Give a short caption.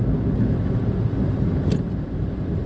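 Nissan March 1.2 automatic being driven: a steady low rumble of its three-cylinder engine and tyre noise, with a few brief knocks along the way.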